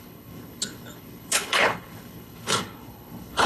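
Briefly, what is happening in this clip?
Sharp clinks and knocks of a glass measuring cup of melted soft plastic being handled and put into a microwave oven, about seven in all.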